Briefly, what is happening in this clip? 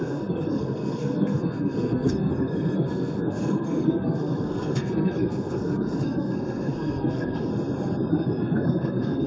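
Steady cabin roar of an Airbus A320 climbing after takeoff, heard from inside the cabin: a deep, even rush of engine and airflow noise with a faint steady whine above it.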